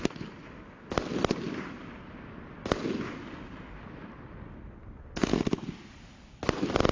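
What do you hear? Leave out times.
Sinister 33-shot consumer firework cake firing its tubes in turn: sharp bangs of shots going off, with crackle and fizz from the bursting stars between them.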